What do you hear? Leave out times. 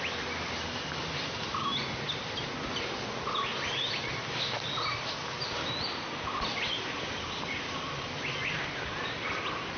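Forest birds calling: many short chirps and whistles overlapping over a steady background hiss.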